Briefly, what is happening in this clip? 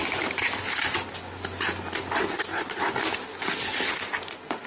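Taped cardboard mailer being torn open by hand: irregular crinkling, scraping and tearing with scattered sharp clicks and knocks as the wrapper is pulled apart and the box slid out.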